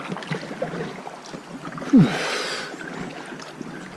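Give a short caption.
Double-bladed paddle strokes from an inflatable kayak, the blades dipping and splashing in calm water.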